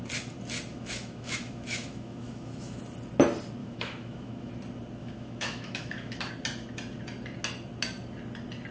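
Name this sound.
bowl and utensil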